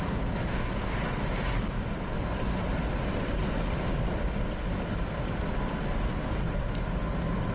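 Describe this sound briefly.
BMW E46 320d's four-cylinder turbodiesel with a tuned exhaust, heard from inside the cabin cruising at just under 2,000 rpm and slowly losing speed: a steady low drone mixed with road and wind noise.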